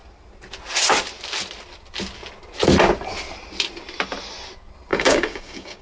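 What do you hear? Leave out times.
Tyre being fitted onto a wheel by hand with tyre levers: scattered clinks, knocks and scrapes of the metal lever and rubber bead against the rim.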